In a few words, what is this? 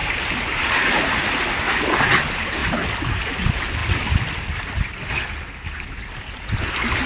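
sea waves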